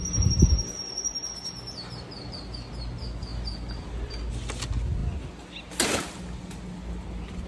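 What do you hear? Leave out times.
Several bursts of rustling, crunching noise among dry palm fronds.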